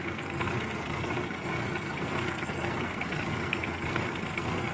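The diesel engine of a Hydra ACE F160 mobile crane running steadily just after a hard start, with no change in speed. The mechanic has found too little fuel pressure in the injector pipes.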